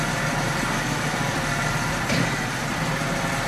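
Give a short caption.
Compact track loader's diesel engine running steadily in a shop.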